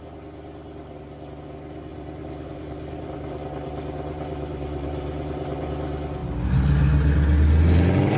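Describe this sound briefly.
W204 Mercedes C63 AMG's 6.2-litre V8 with long-tube headers, an X-pipe in place of the secondary cats and a resonator delete. It idles steadily.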